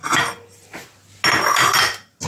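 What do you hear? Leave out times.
Raw chicken pieces being put into a stainless steel pot: a series of knocks and clatters against the metal, several leaving a short metallic ring.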